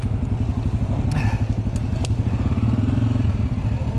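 Dirt bike engine running steadily at low revs as the bike rolls slowly over a rough trail, swelling slightly near the end. A few sharp clicks and knocks come through from the bike over the ground.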